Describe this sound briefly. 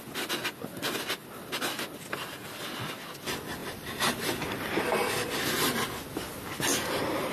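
Bottom bracket facing cutter turned by hand against a bicycle frame's bottom bracket shell, scraping paint and metal off the shell face in short repeated strokes.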